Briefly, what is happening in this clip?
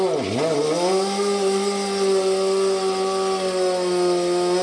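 Sportbike engine revving up and down several times.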